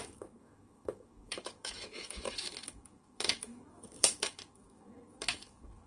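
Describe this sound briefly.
Fine jewellery wire being wound by hand around a twisted wire frame: scattered small clicks and ticks of the wire.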